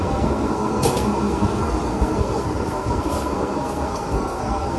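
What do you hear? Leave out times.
Steady rumble of city road traffic heard from high above.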